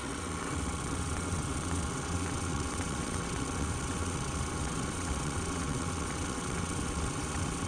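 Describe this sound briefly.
Rotax 912 ignition test jig running: a VFD-driven three-phase electric motor spins the ignition and generator through a shaft and pulley, firing four open spark plugs.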